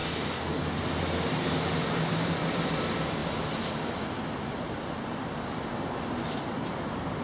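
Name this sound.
ambient noise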